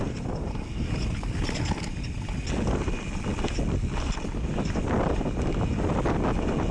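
Wind buffeting the microphone over the constant rumble and rattle of a mountain bike riding fast down a rough dirt trail, with many small knocks from the tyres and frame over roots and stones.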